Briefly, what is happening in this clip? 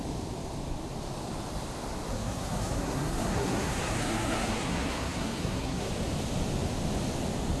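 Ocean surf breaking and washing up the sand in swells that build and fade, with wind buffeting the microphone.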